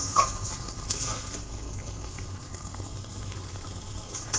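A thick ridge gourd and potato poppy-seed curry simmering in a pan over a gas flame, with a soft steady bubbling sizzle. A spoon clinks on the pan at the start with a few stirring scrapes in the first second, and knocks once more near the end.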